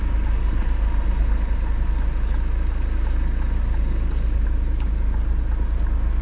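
Car engine idling steadily, heard from inside the cabin, left running with auto stop-start switched off.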